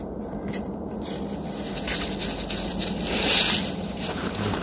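Moose tearing leaves from a birch broom and chewing, the leafy twigs rustling close by, with one louder rustle about three and a half seconds in.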